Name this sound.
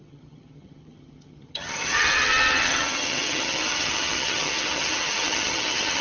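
electric motor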